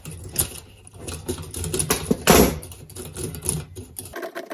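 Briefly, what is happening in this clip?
Metal clicks and clinks of an air-spaced variable capacitor being taken apart with pliers to remove sets of its fins, loose metal plates jangling.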